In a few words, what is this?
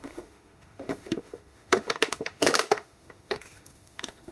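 plastic bottle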